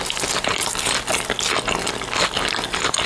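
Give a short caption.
Close-up chewing of a piece of giant cheese ball bread, with many quick, irregular crackles from the crust.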